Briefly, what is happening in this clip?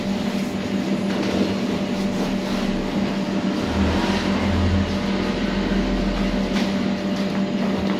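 A steady mechanical hum with an even hiss, like a room appliance running.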